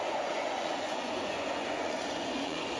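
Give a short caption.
Container freight train's wagons rolling past at speed, a steady loud rumble of steel wheels on rail. In the latter part it turns into an uneven rhythmic clatter.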